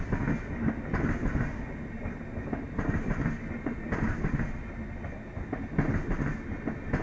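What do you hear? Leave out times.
LHB passenger coaches of an Indian Railways express rolling past, steel wheels running over the rail joints in a recurring clickety-clack above a steady rumble.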